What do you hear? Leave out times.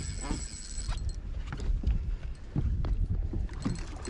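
Wind buffeting the microphone and small waves slapping a fibreglass boat hull.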